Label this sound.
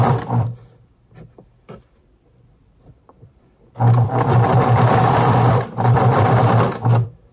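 sewing machine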